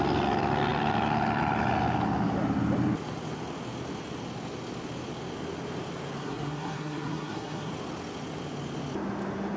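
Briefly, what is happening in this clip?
Road traffic.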